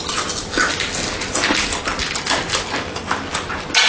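Paper sweet wrappers crinkling and rustling in the hands as they are unwrapped: soft, irregular little crackles, with one louder crinkle near the end.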